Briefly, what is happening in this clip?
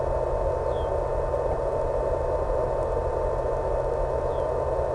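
Steady radio static hiss with a constant mid-pitched tone and a low hum, from the audio channel of a 1.28 GHz analog FPV video link.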